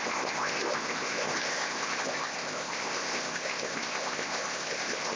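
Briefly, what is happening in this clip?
Shallow stream running over a stony, pebbly bed, with water rushing through a small riffle; a steady, even sound that holds throughout.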